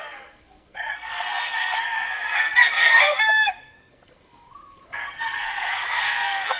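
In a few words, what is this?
rooster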